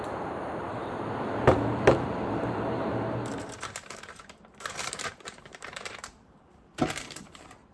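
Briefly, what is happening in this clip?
Microwave oven: a few short keypad beeps.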